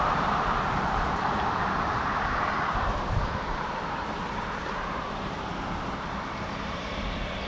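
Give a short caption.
Cars passing on a street.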